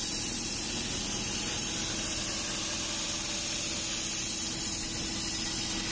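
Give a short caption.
Abrasive belt grinder running with its belt hissing against a spinning steel bottle, as a CNC polishing machine works the bottle's shaped profile.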